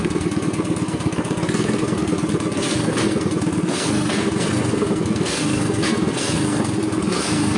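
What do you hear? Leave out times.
Motoyama SPE 500 Gold Marine 500cc katinting engine running on an open straight exhaust pipe, at a steady idle.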